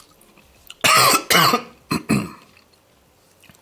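A man coughing four times in quick succession about a second in, the first two coughs the loudest, while eating a very chili-hot hot pot.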